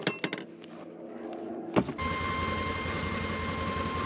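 A few clicks and a clatter, then a sharp click about two seconds in as an electric motor starts and runs steadily with a low hum and a thin whine: the power dump bed of a Can-Am 6x6 tilting up.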